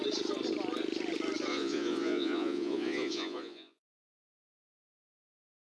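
Indistinct arena ambience: distant, unintelligible talk over a steady low hum, with a few faint clicks. It fades out about three and a half seconds in, leaving dead silence.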